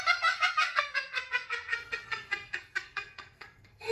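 A young boy laughing in a fast, high-pitched run of about five or six 'ha' pulses a second that slowly drops in pitch, as a nasal swab goes up his nose. It pauses briefly near the end, then the laughter starts again.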